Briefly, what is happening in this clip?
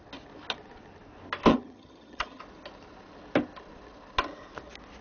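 Irregular clicks and knocks from the metal tonearm and soundbox of an HMV Model 102 portable gramophone being handled and moved.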